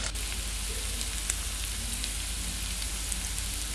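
Mutton pieces sizzling in hot oil with ginger-garlic paste in an open pressure cooker: a steady low hiss with scattered small pops.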